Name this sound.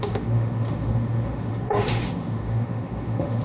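cooking pot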